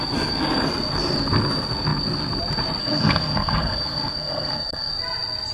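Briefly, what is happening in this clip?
A vintage wooden box coffee grinder being shifted about on a wooden workbench.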